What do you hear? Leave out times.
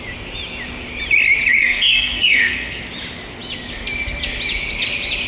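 Woodland songbirds singing.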